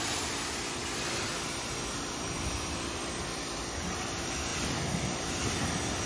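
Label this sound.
pressure washer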